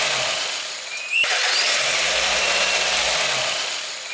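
Toyota Corolla four-cylinder twin-cam engine running with its camshaft cover off, the exposed camshafts and valve gear turning. The level dips and jumps back about one and a half seconds in, and the sound cuts off abruptly at the end.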